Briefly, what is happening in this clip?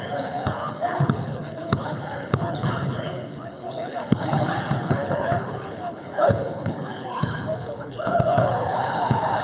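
Basketball bouncing repeatedly on a hardwood gym floor during live play, over a steady murmur of spectator chatter in an echoing gymnasium.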